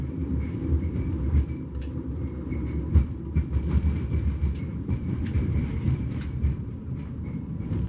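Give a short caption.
71-134K (LM-99K) tram running between stops: a steady rumble of wheels on the rails.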